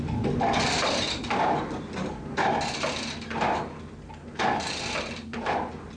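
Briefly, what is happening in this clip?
Rowing exercise machine worked in steady strokes.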